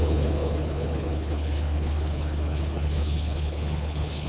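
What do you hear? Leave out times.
Train passing on an uphill grade, banked at the rear by a set of three Indian Railways WAG-7 electric locomotives: a steady deep hum with the rumble of wheels on rail.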